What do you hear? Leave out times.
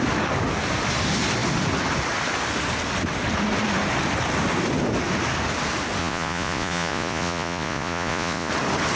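Steady rush of sea water along a moving boat's hull, with wind buffeting the microphone.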